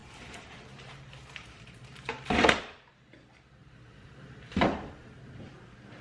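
Items being lifted out of a cardboard box and set down: two loud knocks about two seconds apart, with light handling clatter between.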